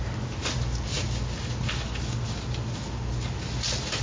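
Disposable gloves being peeled off the hands: a few faint, short rustles and snaps of thin glove material, the sharpest just before the end, over a steady low room hum.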